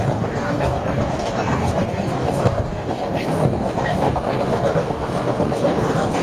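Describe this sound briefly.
MBTA Orange Line subway train running along the track, heard from inside the car: a steady rumble of wheels on rails.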